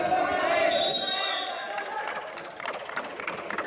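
Wrestling spectators shouting and cheering over one another. About halfway through the shouting gives way to a run of sharp, irregular claps.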